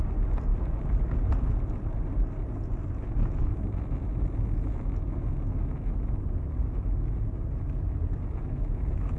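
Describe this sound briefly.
Steady deep rumble of a car driving at highway speed, heard from inside the cabin: tyre, road and engine noise blended together.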